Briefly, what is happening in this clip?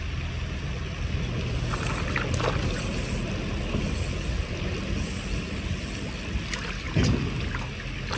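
Wind rumbling on the microphone, with scattered clicks and splashes as a hooked fish is played and reeled in to the bank.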